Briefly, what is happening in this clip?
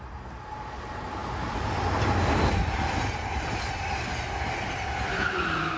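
Amtrak Keystone train led by an ex-Metroliner cab car passing at speed.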